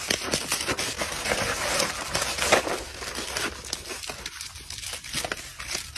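Peanuts rattling in a cardboard box and plastic snack wrappers crinkling as monkeys rummage and grab at them: a dense run of small clicks and rustles.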